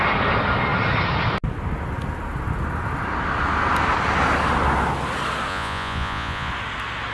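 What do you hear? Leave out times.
Jet airliner engine noise: a continuous rushing rumble that swells and eases several times.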